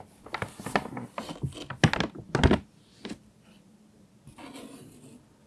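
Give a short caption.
Crinkly, stiffened pages of water-damaged magazines being turned and handled, giving runs of sharp, irregular crackling separated by brief lulls.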